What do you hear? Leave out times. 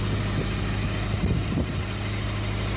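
Fishing boat's engine running with a steady low drone, with scattered knocks and thuds from fish and gear being handled on deck.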